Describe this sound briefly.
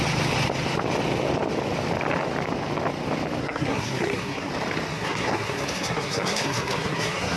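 Motorcycle engine running while riding along a road, with wind buffeting the microphone.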